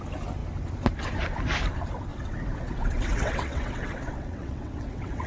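Steady low outdoor rumble with a faint hiss at the river's edge. A single sharp click comes about half a second in, and faint rustles follow as hands work bait onto a fish hook.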